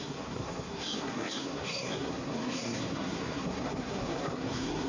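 Car engine and tyres running steadily while driving along a paved road, with several short high-pitched chirps about a second apart over the hum.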